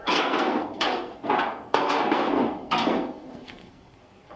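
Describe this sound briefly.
Irregular clunks, knocks and rattles of a 1934 Ford cabriolet's steel body panels being shifted and fitted by hand.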